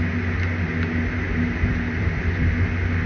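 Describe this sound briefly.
A steady mechanical hum and hiss, like a running appliance or fan, with a few faint clicks.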